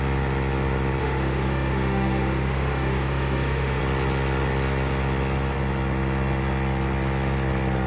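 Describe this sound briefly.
Ted Williams 7.5 hp air-cooled outboard motor running at a steady high throttle, under load pushing a 12 ft jon boat.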